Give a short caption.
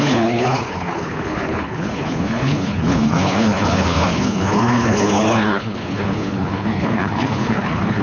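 Several sidecar motocross outfits racing past, their motorcycle engines revving hard and rising and falling in pitch over and over as they accelerate and ease off.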